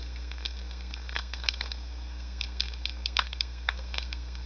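Small plastic blister-packed toy being handled: scattered faint crinkles and clicks of the packaging, over a steady low electrical hum.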